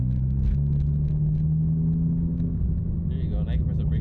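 Ford Focus ST's turbocharged four-cylinder engine heard from inside the cabin, running at low revs with a steady drone as the car creeps along under light throttle with a learner driving. The pitch rises a little about half a second in and then holds.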